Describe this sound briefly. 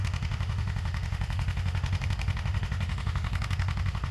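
Farm tractor engine working hard under load as it drags a weight-transfer pulling sled down the track: a steady, deep engine drone with rapid firing pulses, gradually getting fainter.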